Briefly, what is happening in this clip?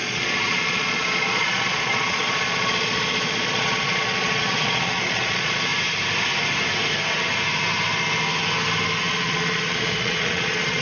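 Stone block-cutting machine's water-cooled circular saw blade cutting through a solid granite block: a steady mechanical run with a constant hum.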